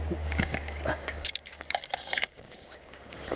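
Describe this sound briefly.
Dry grass, brambles and twigs rustling, crackling and snapping underfoot and against the hands while pushing through overgrown undergrowth, with many sharp cracks.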